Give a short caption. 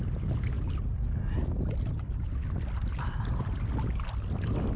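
Heavy wind buffeting the microphone, a steady low rumble, with irregular sloshing and splashing of seawater as someone wades through it.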